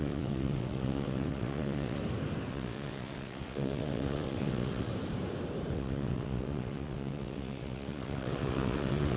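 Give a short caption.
Sea waves breaking and washing up a pebbly shore.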